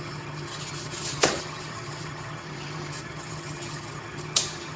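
A steady low hum with two short, sharp clicks about three seconds apart, the second one the louder.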